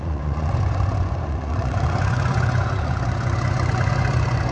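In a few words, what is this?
diesel locomotive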